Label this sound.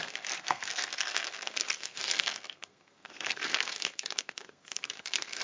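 plastic bag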